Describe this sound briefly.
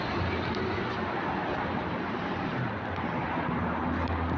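Steady hum of a trolleybus standing at a stop with its doors open, over street noise, with a few light clicks.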